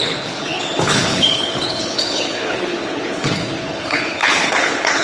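Indoor volleyball play echoing in a large gym: several sharp hits of the ball, short high sneaker squeaks on the hardwood floor, and players' voices.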